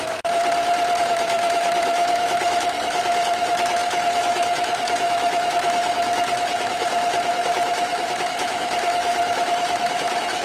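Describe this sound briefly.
Toyota 9060 electric sewing machine stitching through a thick imitation-leather plastic belt: a steady motor whine with the needle mechanism running. The pitch creeps slowly upward.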